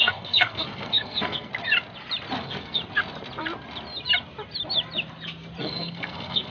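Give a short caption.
Several young chickens chirping and clucking in quick, short calls as they feed, with sharp taps of beaks pecking at feed in a clay bowl.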